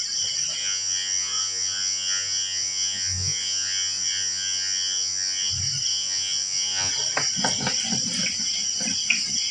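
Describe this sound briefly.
Night insects, likely crickets, keep up a steady pulsing high chorus.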